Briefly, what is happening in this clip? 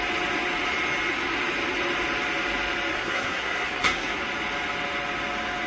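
Steady machinery hum and hiss on a PET preform injection moulding line, made of several steady tones over an even noise.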